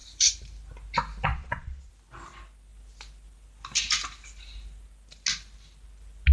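Plastic sticker packet and paper sheets being handled and opened: a series of short crinkles and clicks, the loudest near the end.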